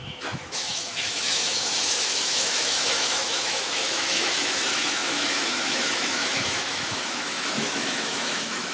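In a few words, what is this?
running water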